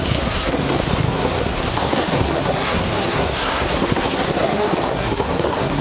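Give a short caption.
Mountain stream rushing over rocks: a steady, loud rush of water, with wind on the microphone.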